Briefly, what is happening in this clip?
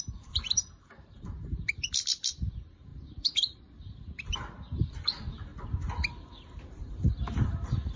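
Caged female European goldfinch calling.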